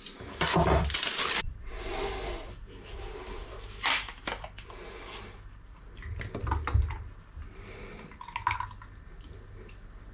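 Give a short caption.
A knife cutting slits in a strip of baking parchment against a kitchen worktop.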